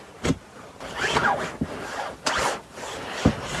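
A snow shovel digging into deep snow: several crunching scrapes of the blade and a few short thuds as snow is scooped.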